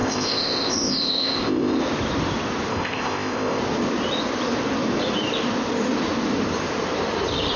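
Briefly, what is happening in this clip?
Garden songbirds giving short, high chirps, scattered irregularly and in small clusters, over a steady low background noise.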